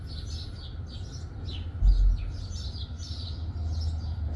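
Small birds chirping over and over in short, high chirps, over a steady low rumble. A brief low thump about one and a half seconds in.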